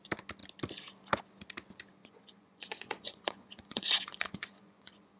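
Typing on a computer keyboard: a quick, irregular run of keystrokes with short pauses between bursts.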